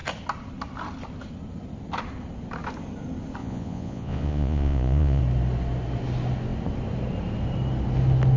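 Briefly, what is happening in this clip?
Marbles clacking through wooden marble-run blocks: a string of sharp, irregular clicks and knocks.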